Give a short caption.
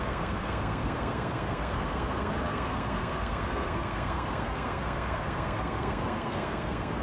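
Steady noise of road traffic along a city street: the continuous hum of passing cars, with no single vehicle or event standing out.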